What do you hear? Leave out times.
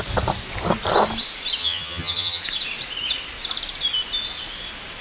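Small birds chirping and calling.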